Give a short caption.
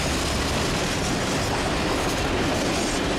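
Container freight train's loaded flat wagons rolling past on the track.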